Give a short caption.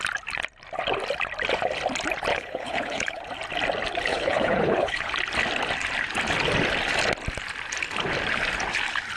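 Water rushing and splashing over a camera fixed at the waterline of a dragon boat under way.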